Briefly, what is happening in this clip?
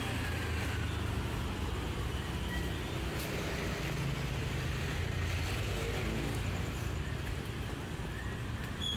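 Road traffic running past on a busy street.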